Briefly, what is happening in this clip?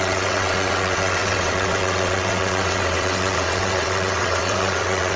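Off-road pickup truck's engine running at steady, low revs while the truck crawls up a snowy track.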